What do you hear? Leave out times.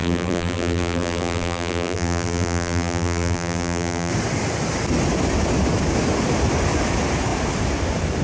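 Surf washing onto a sandy beach, mixed with wind buffeting the microphone: a steady rushing noise with no distinct events.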